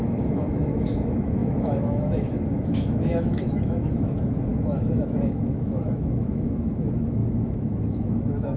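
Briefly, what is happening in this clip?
Elizabeth line train (Class 345) running at speed, heard from inside the carriage: a steady rumble and rush of wheels on rail.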